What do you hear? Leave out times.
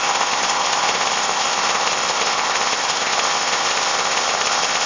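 Wilesco D16 toy steam engine running steadily, a fast, even mechanical clatter from the piston and flywheel.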